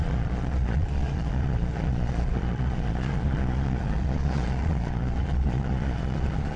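CFMoto 650MT's parallel-twin engine running under way, mixed with wind and road noise into a steady, loud low rumble without a clear engine note.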